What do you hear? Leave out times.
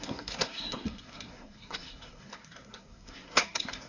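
Draft-horse harness hardware (buckles, rings and hames fittings) clinking and knocking at irregular intervals as the harness is fitted and adjusted on the horse.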